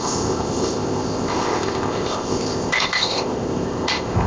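Braising sauce simmering steadily in a wok while a whole sea bass is turned over in it with a metal spatula. A quick run of metal clinks from the spatula and ladle against the wok comes about three seconds in, and one more clink comes near the end.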